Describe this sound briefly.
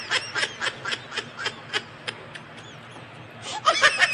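High-pitched giggling laughter in three bouts.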